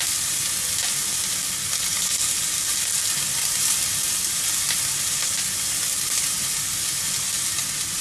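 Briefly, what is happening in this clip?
Sliced asparagus and king oyster mushrooms sizzling in oil in a frying pan, a steady high hiss with faint small pops.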